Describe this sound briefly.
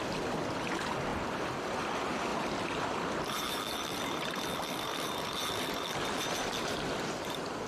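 Small sea waves washing against a rocky shoreline, with wind on the microphone.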